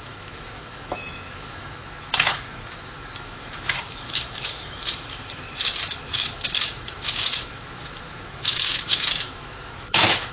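Pyraminx puzzle being turned fast by hand: clusters of quick plastic clicks and clacks as its layers snap round, then a louder sharp knock about nine and a half seconds in.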